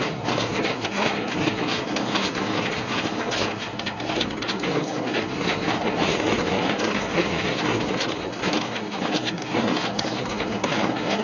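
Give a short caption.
Thin canal ice breaking against a narrowboat's steel hull as the boat pushes through it: a continuous dense crackling and tinkling of ice plates snapping and scraping along the side.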